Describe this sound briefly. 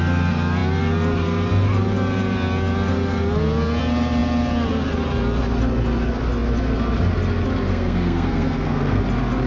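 Two-stroke snowmobile engine running under throttle at speed, its pitch rising and falling.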